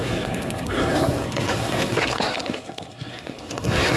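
Footsteps on a dirt hiking trail: a string of irregular scuffs and steps, one sharper step a little past halfway.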